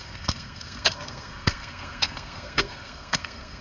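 Footsteps climbing concrete steps, a sharp step a little under twice a second, over a steady low wind rumble on the microphone.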